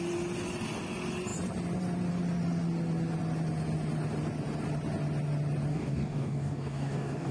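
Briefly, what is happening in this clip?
Car engine running.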